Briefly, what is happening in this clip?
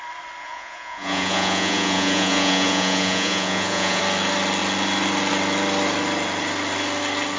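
Bench milling machine running.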